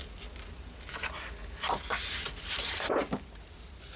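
Sheets of a scrapbook paper pad being turned and smoothed flat by hand: a few short paper rustles and swishes, the loudest about three seconds in.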